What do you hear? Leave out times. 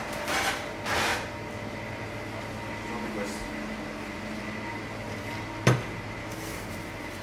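Empanada dough being pushed and handled on a stainless steel counter.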